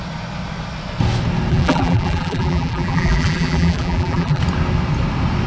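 Steady low hum of the air-conditioning running: fan motor and air moving through the ductwork, with a faint steady tone. It starts suddenly about a second in, after a quieter moment.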